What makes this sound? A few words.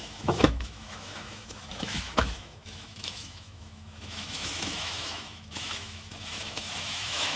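sponge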